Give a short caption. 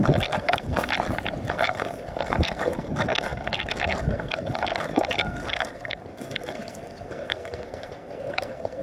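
Running footsteps of a paintball player on dry forest ground and grass, a dense, irregular run of thuds with gear and clothing rustling.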